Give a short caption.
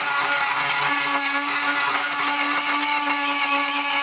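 Chicago Electric oscillating tool with a carbide masonry blade running steadily against the edge of an old floor tile and its grout: a constant buzzing hum with gritty scraping.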